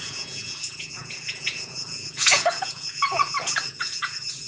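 Steady high buzzing of an insect chorus, with a burst of short squeaky calls a little past halfway.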